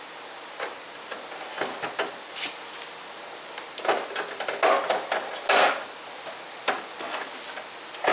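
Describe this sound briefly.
Scattered clicks and knocks of hard plastic as a Peppa Pig toy play house is handled and its walls are swung open.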